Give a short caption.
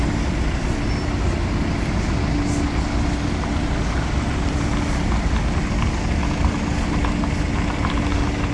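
Steady low rumble of queued cars' engines idling, with a constant droning hum.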